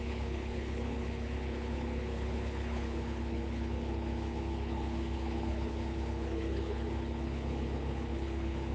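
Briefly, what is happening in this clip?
An engine idling steadily: a constant low rumble with a couple of steady humming tones above it, unchanging throughout.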